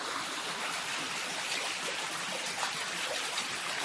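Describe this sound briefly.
Steady sound of running water from a stream.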